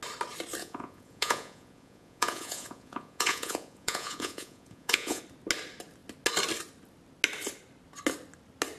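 A utensil stirring boiled taro cakes in a stainless steel colander, scraping and clinking against the steel in about ten short bursts, to coat the cakes with oil so they do not stick. The stirring stops about eight and a half seconds in.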